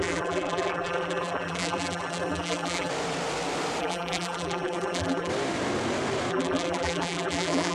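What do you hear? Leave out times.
A pack of dirt late model race cars racing, their V8 engines running hard together in a loud, continuous din, with engine pitches rising and falling as the drivers get off and back on the throttle.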